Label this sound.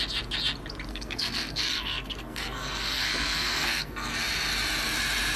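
cockatiel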